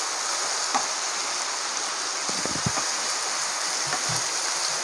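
Chopped onions, green chillies and curry leaves sizzling in hot sunflower oil in a frying pan, a steady hiss, with a few faint soft knocks of a wooden spatula stirring them.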